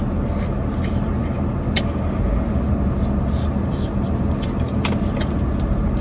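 Steady hum of a car engine idling, heard from inside the cabin, with a few light clicks and taps.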